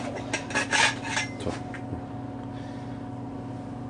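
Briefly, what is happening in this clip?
Metal bar clanking and scraping inside a stock Harley exhaust pipe as the catalytic converter is knocked out of it.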